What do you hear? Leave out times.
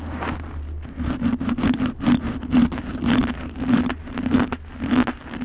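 Close-miked scratching and crackling of a thin pointed tool drawn through long hair, parting it in short repeated strokes.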